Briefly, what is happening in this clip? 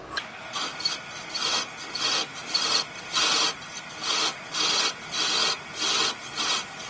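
Hand thread chaser cutting threads into a wooden insert spinning on a lathe.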